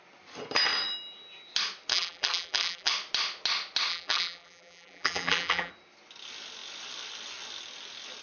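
Metal-on-metal work on a bicycle's cup-and-cone bottom bracket while its locknut is tightened with a flat bicycle wrench. There are two ringing metallic clanks, about half a second in and again about four and a half seconds in. Between them comes an even run of about eleven sharp metallic ticks, about four a second. After that there is a steady hiss for about two seconds.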